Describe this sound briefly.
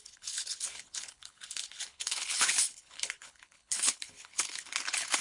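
Clear plastic packaging sleeve crinkling and rustling in small irregular crackles as thin metal cutting dies are handled and slid back into it.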